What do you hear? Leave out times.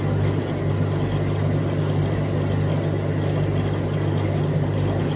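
Aquarium filter equipment running: a steady low hum with a faint hiss over it.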